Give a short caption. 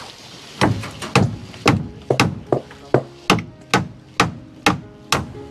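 Hammer blows on wooden planks over the bridge-deck rebar.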